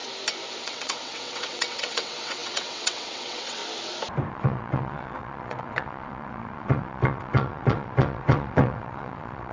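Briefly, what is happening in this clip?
Wrench clinking on the inner tie rod joint of a BMW E46 steering rack.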